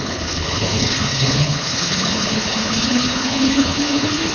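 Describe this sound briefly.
Zipline trolley pulleys running along the steel cable as the rider speeds away, a steady whirring hiss with a whine that climbs slowly and smoothly in pitch as the trolley gathers speed.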